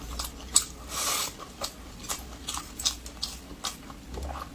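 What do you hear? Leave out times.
Close-miked chewing of stewed chicken and rice, with many small irregular mouth clicks and smacks.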